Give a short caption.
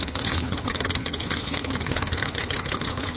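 Race-prepped drag car engine idling in the staging lanes, with a couple of short revs.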